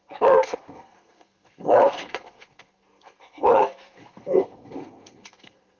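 A boxer dog barking at her own reflection in a mirror: four sharp barks spread over about four seconds, the last one softer.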